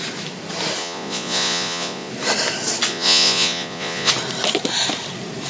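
A man breathing hard through his nose while a phone is handled and rustles against him. About three-quarters through comes a sharp knock with two smaller ticks after it, as the phone is set down on the concrete floor.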